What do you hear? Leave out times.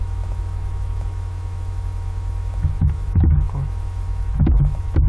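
Computer keyboard keystrokes over a steady low electrical hum.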